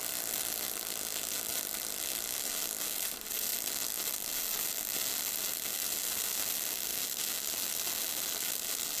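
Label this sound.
welding arc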